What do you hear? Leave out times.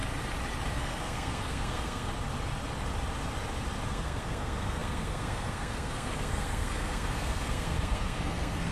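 Steady outdoor background noise.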